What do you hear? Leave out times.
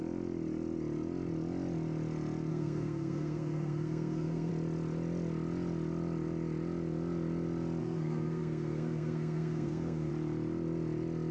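Motorcycle engine running continuously.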